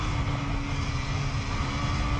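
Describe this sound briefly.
KTM Duke 250's single-cylinder engine running under way. Its pitch climbs slowly under throttle and drops suddenly a few times, as at gear changes.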